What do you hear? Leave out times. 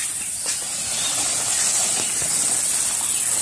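Rustling and crinkling of woven plastic sack covers being pulled off a two-wheel power tiller, over a steady high-pitched hiss.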